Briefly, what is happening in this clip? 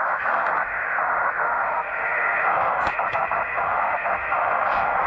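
Yaesu transceiver on USB.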